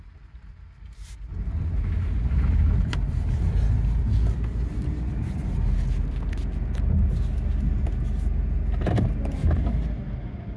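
Low-pitched vehicle noise inside the cabin of a 2012 Dodge Grand Caravan, rising sharply about a second in and holding while the van drives slowly, with two sharp knocks near the end.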